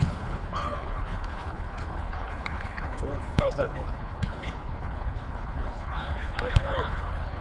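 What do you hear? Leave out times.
Outdoor five-a-side football game: players shouting to each other at a distance and occasional sharp ball kicks.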